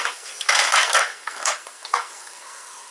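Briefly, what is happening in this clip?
Cordless drill boring into a painted timber frame at a corner joint: a short start.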